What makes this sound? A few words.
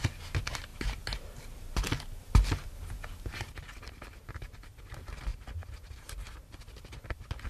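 packet, spoon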